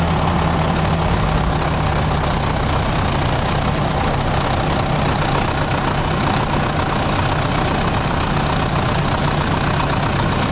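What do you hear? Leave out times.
Steady running engine sound, like a heavy vehicle idling, with a low hum.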